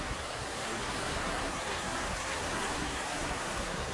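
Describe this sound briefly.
Rough ocean surf breaking, with wind buffeting the microphone in a heavy, uneven rumble.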